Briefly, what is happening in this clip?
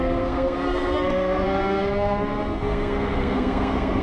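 Triumph Daytona 675R's inline three-cylinder engine heard from the rider's seat while riding, with heavy wind noise on the microphone.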